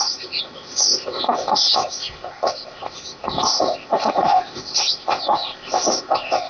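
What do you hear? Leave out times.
Chickens clucking in many quick, short notes.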